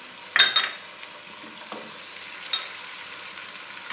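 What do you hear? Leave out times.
Raw chicken pieces sizzling in hot oil with browned onions in a stainless steel pot: a steady frying hiss.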